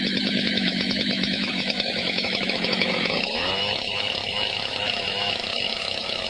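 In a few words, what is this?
chainsaw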